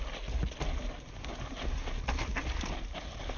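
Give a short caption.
Downhill mountain bike ridden fast down a dirt forest trail: constant rattle and clatter of the bike and its tyres over roots and stones, with a steady low wind rumble on the microphone.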